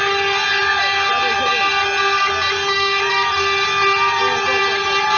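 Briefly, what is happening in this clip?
Truck air horns sounding in a long, unbroken chorus of several held tones as lorries pass, with people shouting over them.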